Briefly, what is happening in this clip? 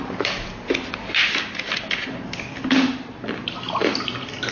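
Water poured from a large plastic bottle into a glass, with the plastic crackling and clicking as the bottle is handled.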